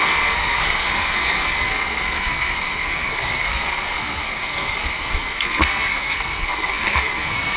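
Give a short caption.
Flood-swollen river rapids rushing steadily around a whitewater kayak, with a few sharp knocks.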